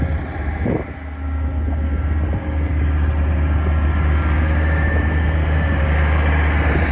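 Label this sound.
skid steer engine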